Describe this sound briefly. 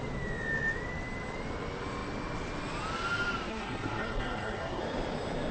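Electric ducted-fan engines of a large RC airliner model whine while it rolls along the runway, their pitch rising and falling with the throttle.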